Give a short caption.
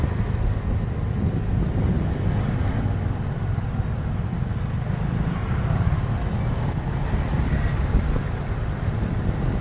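Wind buffeting the phone's microphone on a moving motorcycle, over a low rumble of the motorcycle and road traffic.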